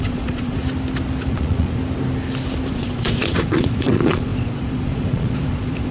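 Small plastic bottle being twisted open by hand: a quick cluster of sharp plastic clicks and crackles around the middle, with a few faint ticks of handling before it.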